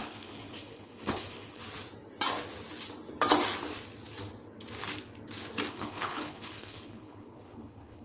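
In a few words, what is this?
spatula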